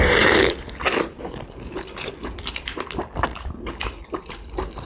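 Jumbo steamed pork momos being bitten into and eaten: a loud sucking sound at the start as the juice inside is drawn out, then wet chewing and lip-smacking made of many small clicks.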